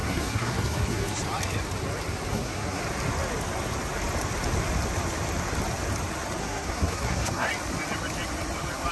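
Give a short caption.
Strong storm wind buffeting the microphone, with rain.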